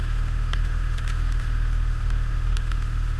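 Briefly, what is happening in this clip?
Snowmobile engine idling low and steady in deep snow.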